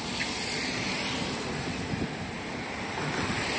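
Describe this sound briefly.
Wind blowing across the microphone at the water's edge: a steady rushing noise with a low rumble and no clear events.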